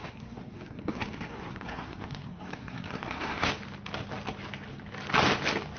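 Plastic mailer bag being torn open and crinkled by hand, with a louder rip about five seconds in.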